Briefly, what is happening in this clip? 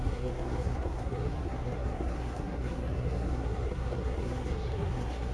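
Diesel engine of a semi-truck tractor running steadily, heard from inside the cab as the truck drives slowly.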